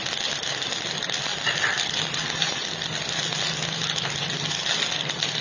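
Mustard seeds crackling and spitting in hot coconut oil for a tempering, a steady dense crackle with one sharper pop about two seconds in.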